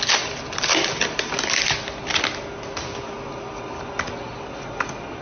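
Trading cards being flicked and slid against each other in the hands: a quick run of sharp clicks and rustles over the first couple of seconds, then just a couple of faint ticks.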